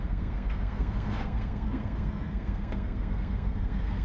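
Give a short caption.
Freight cars, covered hoppers and boxcars, rolling past close by: a steady loud rumble of wheels on rail.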